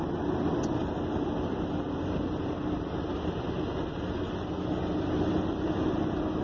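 A moving car's steady road and engine noise, heard from inside the cabin, unchanging throughout.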